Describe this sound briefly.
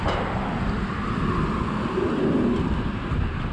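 Road traffic on a busy multi-lane street: cars passing in a steady wash of noise.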